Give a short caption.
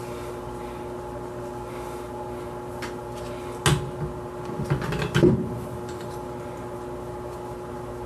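Metal parts of a disassembled AR-15 handled on a towel.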